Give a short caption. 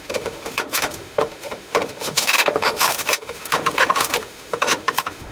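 Pry bar working on a camper's rotten plywood subfloor: repeated sharp knocks, scraping and cracking of wood as the boards are levered up.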